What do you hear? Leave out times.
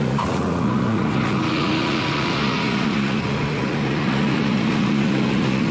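Craftsman T7800 lawn tractor engine running steadily while the tractor is driven.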